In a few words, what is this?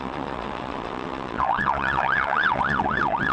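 siren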